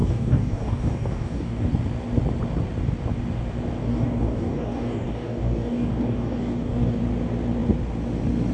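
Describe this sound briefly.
2004 Goodman CPLT 3-ton heat pump outdoor unit starting up in heat mode.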